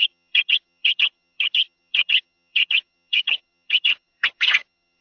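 Common quail calling: a short, high two-note chirp repeated about twice a second, the notes growing fuller and louder near the end.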